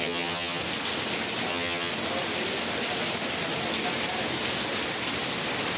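Heavy rain pouring down steadily onto pavement and standing water, a dense, even hiss.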